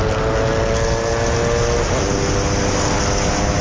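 Yamaha RX135's fully ported single-cylinder two-stroke engine running hard under acceleration, its note holding high and steady with a brief dip in pitch about two seconds in.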